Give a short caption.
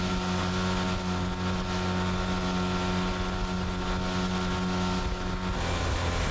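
Outboard motor running at a steady speed, driving a boat along under way.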